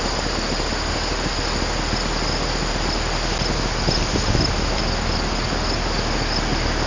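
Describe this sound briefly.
Steady chorus of insects in summer grass, with two unbroken high-pitched buzzing tones throughout, over a low steady rumble.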